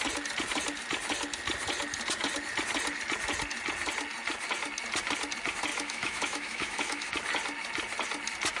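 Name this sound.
diesel engine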